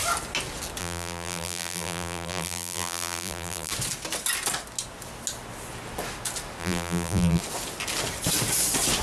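Cardboard box and paper wrapping being handled as tricycle parts are pulled out: rustling and scraping with a few sharp clicks, a heavy thump about seven seconds in and a smaller thump near the end.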